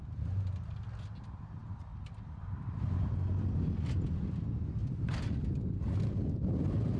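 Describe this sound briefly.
Off-road 4x4 rock crawler's engine running under load as it climbs over boulders.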